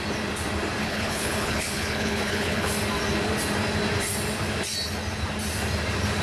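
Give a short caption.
Loaded coal hopper cars rolling past: a steady, loud rumble of steel wheels on rail, with irregular clicks throughout.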